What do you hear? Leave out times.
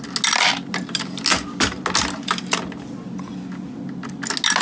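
Dillon 550 progressive reloading press being cycled by hand: a run of sharp metal clicks and clacks as the ram strokes and the shell plate indexes.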